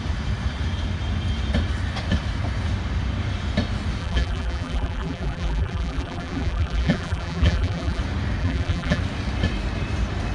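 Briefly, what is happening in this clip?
Passenger coaches of an express train rolling past at speed: a steady low rumble of wheels on rail, with scattered sharp clicks as the wheels cross rail joints.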